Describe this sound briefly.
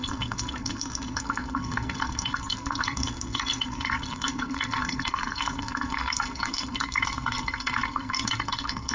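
Hot water poured in a thin stream from a kettle onto wet coffee grounds in a paper-filter pour-over dripper, trickling and splashing.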